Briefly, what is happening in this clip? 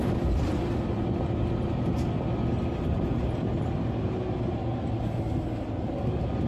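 Scania N94UB OmniCity single-deck bus heard from inside the passenger saloon, its rear-mounted diesel engine running while the bus drives.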